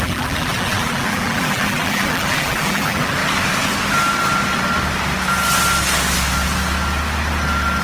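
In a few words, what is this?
dump truck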